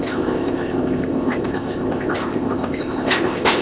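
Steady hum and hiss of a fish store's many aquarium air pumps and bubbling sponge filters, with a few short clicks near the end.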